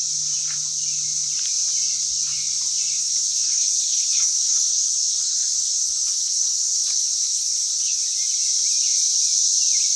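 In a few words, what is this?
insects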